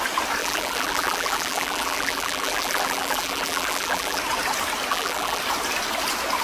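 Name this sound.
aquarium filter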